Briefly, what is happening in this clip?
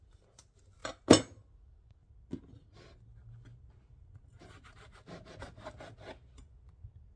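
Chef's knife and hands working a white onion on a white cutting board.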